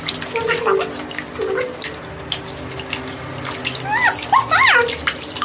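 Guinea pig making short squeaks during a bath, with a few higher rising-and-falling squeals about three and a half to four and a half seconds in, over water splashing and dripping in a plastic basin as hands wash its fur.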